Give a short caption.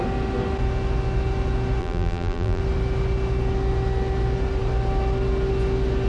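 Freshly powered-up Nakamura-Tome AS-200L CNC lathe running at idle.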